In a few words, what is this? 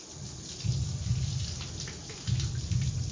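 shower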